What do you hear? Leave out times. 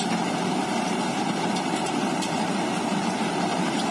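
Combine harvester cutting ripe rice.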